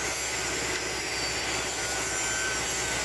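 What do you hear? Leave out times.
Case backhoe loader's diesel engine running steadily under load as it holds up a heavy steel weighbridge plate.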